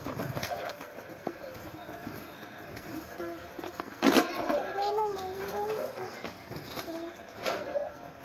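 Latex balloons bumping against the phone, with one loud thump about four and a half seconds in. Around it come soft wavering pitched tones and faint voices.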